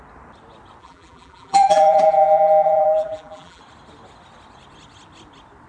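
Two-note ding-dong chime, a higher note followed at once by a lower one, ringing out for about a second and a half before fading.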